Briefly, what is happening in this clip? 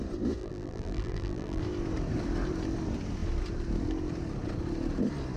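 Yamaha YZ250 two-stroke dirt bike engine, heard from on the bike, revving up and down under the rider's throttle.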